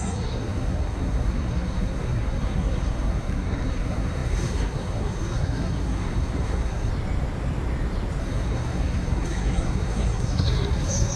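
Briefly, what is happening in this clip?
Outdoor ambience: a steady low rumble like distant traffic, with a few faint bird chirps now and then.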